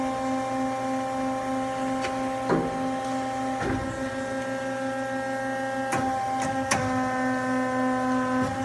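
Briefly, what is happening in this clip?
Hyd-Mech V18A vertical band saw running: a steady machine hum and whine, whose pitch steps up or down several times as the machine's functions are switched, with a few sharp clicks.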